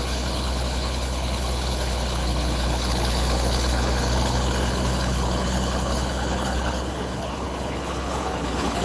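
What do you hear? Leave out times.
Northwest 80D cable shovel's diesel engine running steadily as the shovel digs, swings and loads.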